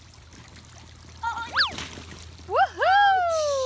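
A high voice cries out twice in excitement as the girl slides down the wet water slide: a short cry that leaps up in pitch, then a long loud 'wheee' that falls in pitch. Water trickles faintly on the slide.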